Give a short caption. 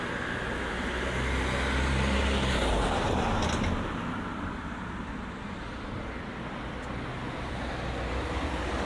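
Road traffic: cars passing close by one after another, each swelling and fading away, three passes in all.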